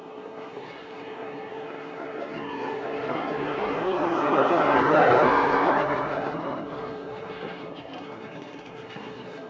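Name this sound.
snowmobile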